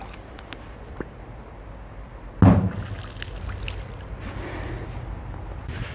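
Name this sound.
firecracker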